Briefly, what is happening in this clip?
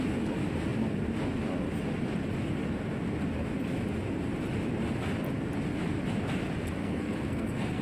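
New York City subway car on the Q line running, heard from inside the car: a loud, steady rumble of wheels on the rails that does not let up.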